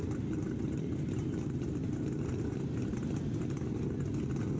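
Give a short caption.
Vintage Jawa two-stroke motorcycle engine running steadily while riding.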